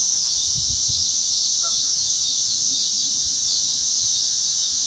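Loud, steady, high-pitched chorus of insects droning without a break.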